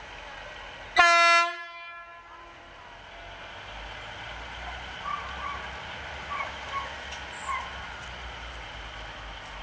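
A single short, loud horn toot from a diesel multiple unit about a second in, then the low rumble of its diesel engine as the train starts moving.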